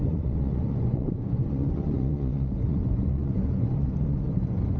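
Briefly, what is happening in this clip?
Steady low rumble of a moving vehicle: engine drone and road noise, with some wind on the microphone.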